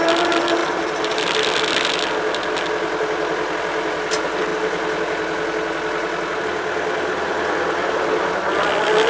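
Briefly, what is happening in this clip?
Tractor engine running steadily while driving, heard from on board close to its exhaust stack.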